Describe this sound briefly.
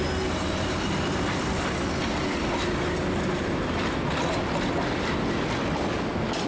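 Street trams running on the rails: a steady rumble with wheels clicking over the rail joints, mixed with passing car traffic.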